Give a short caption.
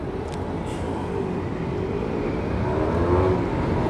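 Road traffic going by.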